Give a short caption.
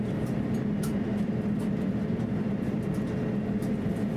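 Steady cabin drone of an Airbus A350-900 taxiing, its Rolls-Royce Trent XWB engines at low taxi power, a deep hum with a few faint ticks.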